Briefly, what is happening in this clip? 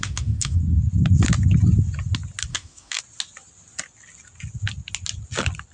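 Thin plastic bottle crackling and crinkling in irregular sharp clicks as it is squeezed and peeled off a sapling's root ball, with two spells of low rumbling.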